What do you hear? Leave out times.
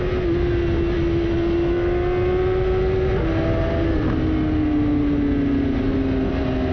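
Inline-four sportbike engine running under way, its pitch climbing and easing off slowly as the throttle opens and closes, with a few sudden drops in pitch along the way.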